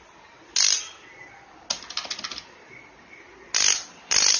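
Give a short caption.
Homemade EMP generator's spark gap crackling in about six short bursts, the last ones closer together, as its capacitor discharges through the copper coil. Softer crackling comes between the bursts.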